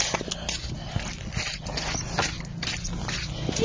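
Irregular clicks and taps of a handheld phone being moved about, over a low rumble, with a louder thump just before the end.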